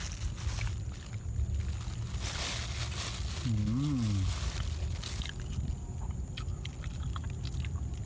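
Crinkling of a thin plastic bag handled by a baby monkey, with one short hummed 'mm' from a person about three and a half seconds in. Soft chewing and small clicking bites follow as the monkey eats boiled banana.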